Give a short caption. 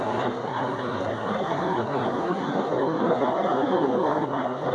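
Helicopter hovering overhead: a steady, loud rotor chop and turbine noise that holds level throughout.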